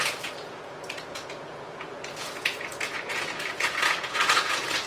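Irregular rustling and clicking handling noise in several short bursts.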